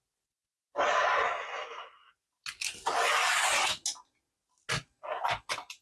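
Rotary cutter drawn along a quilting ruler through cotton fabric on a cutting mat, giving a crunchy slicing hiss twice: about a second in and again, louder, near the middle. Several short knocks follow near the end.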